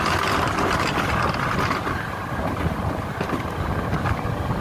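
Gravity-powered alpine mountain coaster cart running along its monorail track: a steady rumble and rattle of the wheels on the rail, with a few faint knocks.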